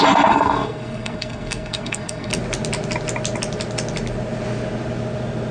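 Conductive-ink pen being handled: a short rustle, then quick light clicks, about six a second, for some three seconds.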